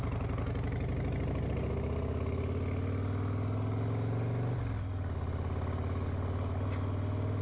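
Harley-Davidson Road Glide's V-twin engine pulling away and accelerating, its pitch climbing steadily. About four and a half seconds in there is a brief break as it shifts up a gear, then the pitch climbs again.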